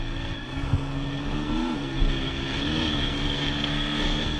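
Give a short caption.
Kawasaki KLX125's single-cylinder four-stroke engine under way, heard from the rider's helmet.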